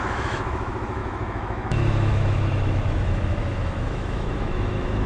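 Kymco Quannon motorcycle engine running at low road speed, with wind hiss on the microphone. About two seconds in there is a short click, and the engine note comes up louder and holds steady.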